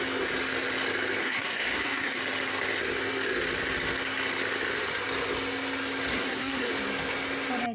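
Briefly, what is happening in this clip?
Electric hand mixer beating oil, sugar and eggs in a plastic bowl.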